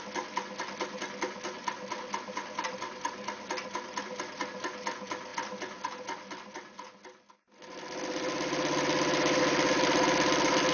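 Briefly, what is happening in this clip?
Elna 31C Special sewing machine running, its needle stitching a zigzag through two layers of polyester webbing with a steady, fast rhythmic clatter.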